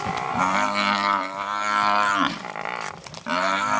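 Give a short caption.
African buffalo bellowing in distress while lions pull it down.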